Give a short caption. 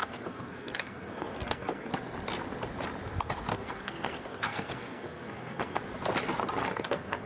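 Cardboard toy box being opened and a plastic toy car lifted out: scattered taps, scrapes and rustles of cardboard and plastic.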